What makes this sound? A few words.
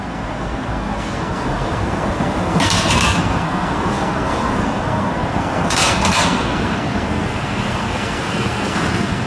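traffic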